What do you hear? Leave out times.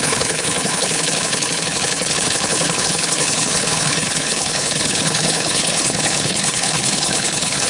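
A Jensen 20R toy steam engine runs with a steady hiss of steam, driving a K.J. Miller airbrush compressor by belt.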